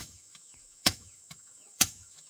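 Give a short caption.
Sharp strikes on bamboo.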